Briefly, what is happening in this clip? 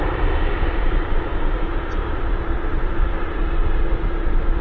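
Boeing 777F freighter's GE90 turbofan engines running at taxi power.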